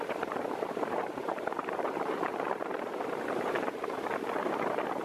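Ventisol New 50 cm wall fan, fitted with a Ventisol Turbo 6 table-fan blade, running at top speed: a loud, steady rush of air blowing at about 33 km/h, buffeting the microphone.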